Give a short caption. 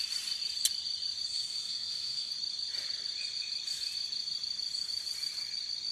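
Night insects chirring in a steady, high, fast-pulsing trill, with occasional short chirps and a few scattered sharp clicks and soft knocks.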